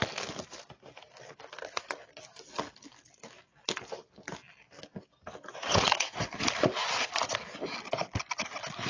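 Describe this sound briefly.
A sealed cardboard box of trading-card packs being opened by hand: irregular tearing, crinkling and rustling of wrapper, cardboard and foil packs, in uneven spurts.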